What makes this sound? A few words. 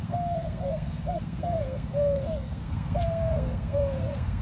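bird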